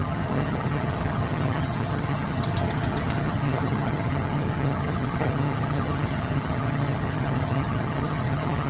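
Gas stove burner's spark igniter clicking rapidly, about five clicks in half a second, about two and a half seconds in, as the burner knob is turned. A steady low hum runs underneath.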